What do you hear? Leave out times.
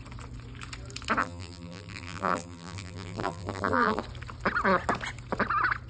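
Ducklings feeding from a bowl of wet cereal and feed.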